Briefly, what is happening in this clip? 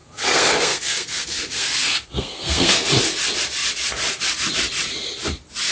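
Cloth rag rubbing an amber liquid finish into thin wooden panels: quick back-and-forth wiping strokes, a faint rough swishing with a few brief pauses.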